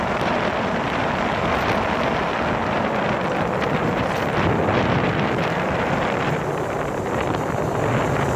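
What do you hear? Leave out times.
Motorcycle engine running while riding at road speed, with heavy wind noise buffeting the microphone. The engine note rises and falls through the bends.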